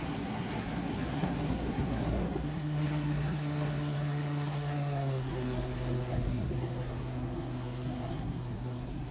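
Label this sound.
boat engine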